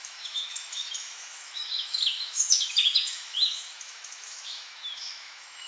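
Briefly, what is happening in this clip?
Several small birds singing and calling in quick chirps and short trills over a faint steady outdoor hiss.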